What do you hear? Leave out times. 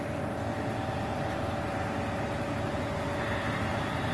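Twin-engine narrow-body jet airliner on landing approach, passing low overhead.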